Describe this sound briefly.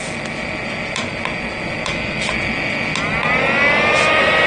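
Portable laptop cooler's fan, rated at 4,500 rpm, running with a steady whine. Eight sharp clicks, roughly in pairs, come as its buttons are pressed. After the last click the fan spins up: its whine glides higher in pitch and the rush of air grows steadily louder.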